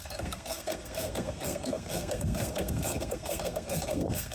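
Small hand ratchet clicking rapidly in short runs as it snugs a bolt with a Nylock nut through a steel van side-step bracket.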